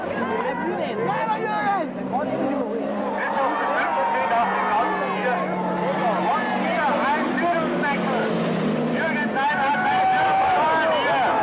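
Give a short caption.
Stock-car engines running around a dirt track, mixed with the chatter of spectators close by.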